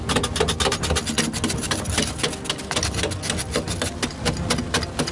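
Hand tools chopping and scraping into packed earth as a tunnel is dug, a fast, dense run of knocks and scrapes several a second.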